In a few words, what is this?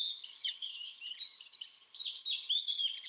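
songbird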